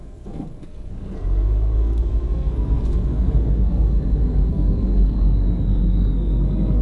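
Car cabin noise as the car pulls away from a stop: quiet at first, then from about a second and a half in a loud, steady low rumble of engine and tyres on the road.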